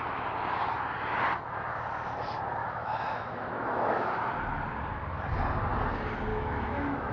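Highway traffic going by in a steady rush of tyre and wind noise. A low rumble joins a little past halfway.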